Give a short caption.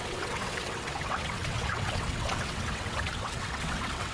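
Thunderstorm rain pouring down steadily, with many small drips and splashes ticking through it.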